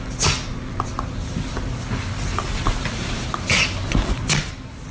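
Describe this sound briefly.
Pomeranian puppy making funny noises.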